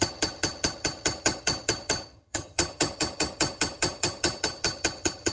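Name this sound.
hammer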